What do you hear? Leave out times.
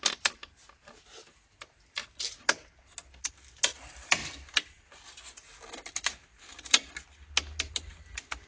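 Irregular plastic clicks, taps and scrapes as a plastic pry tool works the mirror glass and housing of a Toyota Prius side mirror loose, with a faint low rumble underneath at times.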